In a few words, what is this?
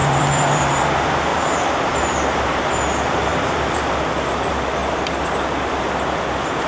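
bird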